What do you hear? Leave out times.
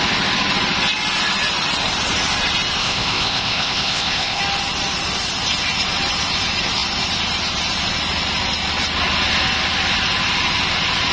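Large vertical band saw mill running steadily while its blade cuts lengthwise through a big log.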